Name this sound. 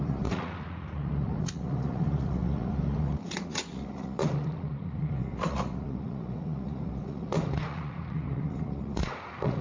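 gunshots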